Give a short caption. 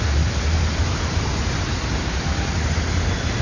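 Steady, loud rushing of heavy rain, with wind buffeting the microphone in a deep rumble underneath.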